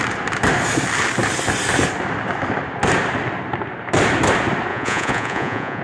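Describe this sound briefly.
Fireworks and firecrackers going off without pause: a dense crackle of many overlapping bangs and pops.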